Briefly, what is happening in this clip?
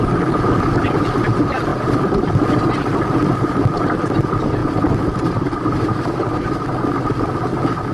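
Steady rush of wind and water on a sailboat under way.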